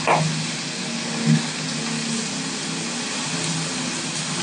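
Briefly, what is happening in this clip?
Squid and vegetables sizzling faintly on a hot plate, with a few sharp clicks.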